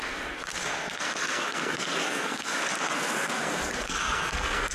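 Ice hockey skates scraping and gliding on the ice, with a few sharp clicks of sticks and puck scattered through.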